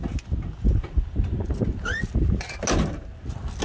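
Handling knocks and a sharp latch click as the old Volvo 244's rear door handle is pulled, with a short squeak about two seconds in. The door does not open: its latch is broken.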